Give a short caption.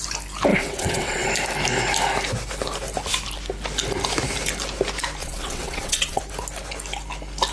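Close-miked tongue licking a glass plate covered with Frizzy Pazzy popping candy: wet lapping with many small crackling pops.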